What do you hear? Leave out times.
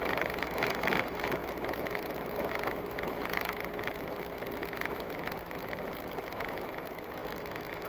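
A vehicle driving slowly over a rough dirt track, heard from a dashboard camera inside the cab. A low engine note runs under a continuous clatter of small rattles and knocks from the bumpy surface.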